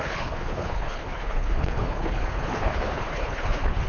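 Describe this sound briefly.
Water rushing and splashing along the hull of a sailing trimaran under way, in several brief surges, with wind rumbling on the microphone.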